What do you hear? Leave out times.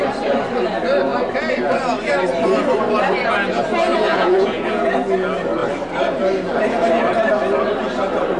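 Many people chatting at once: overlapping voices of men and women with no single speaker standing out.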